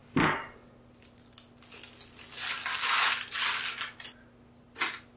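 A baking tray set down on a table with one solid thud, then baking parchment crinkling and rustling for a few seconds as the sheet of butter rolls is slid off the tray, with one shorter rustle near the end as it lands on a wire cooling rack.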